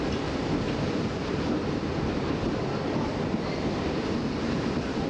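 An R62A New York City subway car in motion, heard from inside the car: a steady rumble of wheels on rail and running noise.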